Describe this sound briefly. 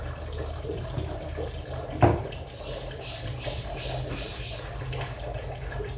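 Kitchen tap running steadily into a pot of water in a stainless-steel sink.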